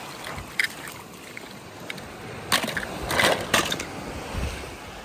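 Die-cast toy car dropped into a plastic tub of other toy cars: a few short clicks, then a burst of sharp clattering between about two and a half and three and a half seconds in. A faint steady hiss of wind and surf lies underneath.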